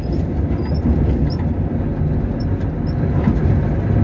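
A vehicle's engine running and its tyres rolling slowly over a rutted dirt road, heard from inside the cab as a steady low rumble. A few faint short high chirps sound over it.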